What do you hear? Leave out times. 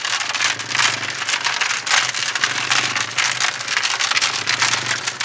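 Portable cement mixer running, with wet concrete and gravel tumbling and rattling in the turning drum over a steady motor hum.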